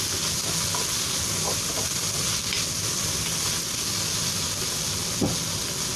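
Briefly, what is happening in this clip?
Pork strips frying in a nonstick wok with a steady sizzle, being browned. A wooden spatula stirs them, knocking and scraping against the pan a few times.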